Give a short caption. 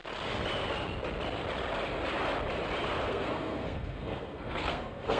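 Dense, continuous clatter of many sprung mousetraps snapping shut in a chain reaction, with balls knocking about among them.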